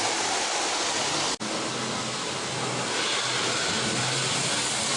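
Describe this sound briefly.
Model railway locomotives running on the layout: a steady whirring rumble of small motors and wheels on the track, with a faint low hum.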